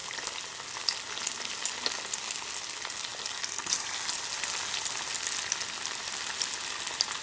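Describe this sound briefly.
Maggi noodle pakoras deep-frying in hot oil in a kadai: a steady sizzle with many small scattered pops and crackles.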